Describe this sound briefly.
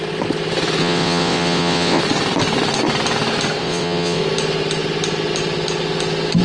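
An engine running steadily at idle, with a few sharp knocks.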